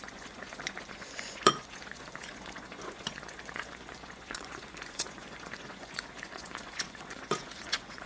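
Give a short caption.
Spicy braised mackerel stew bubbling gently in a wide pot, with scattered light clicks of chopsticks against the pot.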